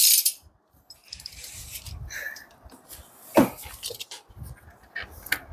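Handling noise from unpacking instrument parts: a short loud rustle at the start, then scattered light clicks and clatter of hard parts, with one sharper click a little past halfway.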